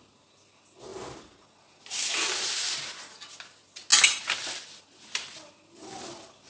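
Brown paper pattern sheet rustling and sliding on a stone tabletop, with a sharp plastic clack about four seconds in as a plastic drafting tool is set down, and lighter knocks of ruler and pen handling.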